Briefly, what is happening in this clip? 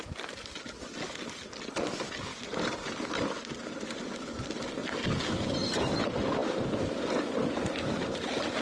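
Mountain bike rolling over a stony gravel and dirt trail: tyres crunching on loose stones, with scattered sharp knocks and rattles from the bike over bumps.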